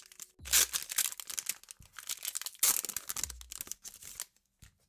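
Foil booster-pack wrapper crinkling and tearing as it is ripped open by hand, in rustling bursts, with a couple of dull thumps; it goes quiet near the end.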